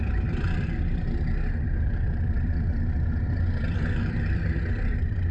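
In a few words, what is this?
boat engine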